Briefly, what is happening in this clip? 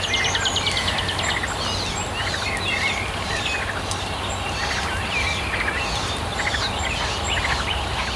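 Several songbirds singing together, a busy mix of chirps, whistles and rapid trills over a low steady hum.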